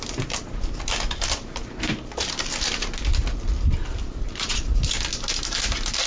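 2021 Panini Contenders basketball trading cards being flipped through by hand: quick, irregular crisp clicks and slides of card stock, with a couple of soft low thumps against the table in the middle.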